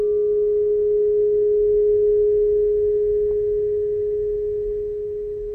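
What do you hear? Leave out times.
A metal car part rings with one steady, pure tone after a knock.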